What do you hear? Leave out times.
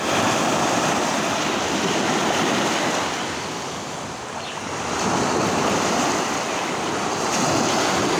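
Small waves breaking and washing up a sandy beach.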